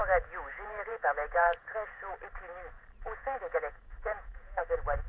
Dominion Radio Astrophysical Observatory Okanagan-Similkameen D, BC, Canada - Introduction at the gate
An observatory hidden in the mountains, discovered by accident during a drive through Canada.
One can visit the site alone by walking around outside the facility, thanks to a series of weather-worn boxes that playback audio recordings in French-Canadian or English explaining the history of the now closed observatory.
This is one of the first boxes near the entrance of the place.
23 July 2011